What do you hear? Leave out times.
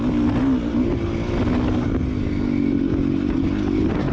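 Dirt bike engine heard from on board, its revs rising and falling continuously as it is ridden off-road, with clattering from the bike over rough ground.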